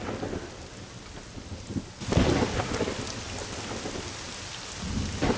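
Steady rain with a sudden loud clap of thunder about two seconds in, rumbling on afterwards.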